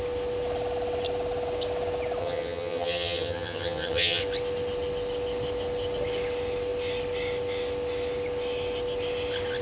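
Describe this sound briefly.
Brown-headed parrots calling.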